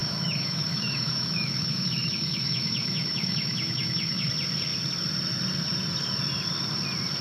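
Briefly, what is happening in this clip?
Evening woodland ambience: a steady high-pitched insect drone.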